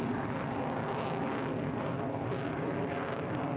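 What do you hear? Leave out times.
Loud jet noise from an F/A-18F Super Hornet's twin turbofan engines as it passes.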